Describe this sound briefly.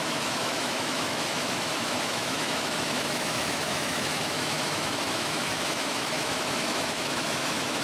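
A fast-flowing mountain creek rushing over rocks: a steady, unbroken rush of water.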